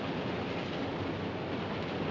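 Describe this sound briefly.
Loud, steady roar of an electric arc furnace melting shop during steel tapping.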